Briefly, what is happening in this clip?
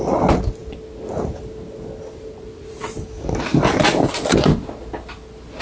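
A few sharp clicks and knocks with some rustling, from a phone camera being picked up and repositioned over the desk.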